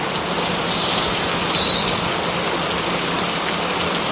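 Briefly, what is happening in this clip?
Steady rain falling, an even hiss of drops, with a faint steady low tone underneath.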